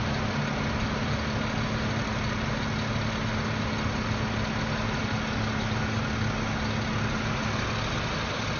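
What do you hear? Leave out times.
Heavy DSNY sanitation trucks with front snow plows running steadily as they plow the street, with a constant engine drone.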